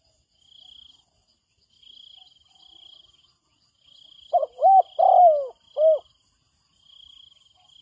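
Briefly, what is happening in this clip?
Spotted dove cooing.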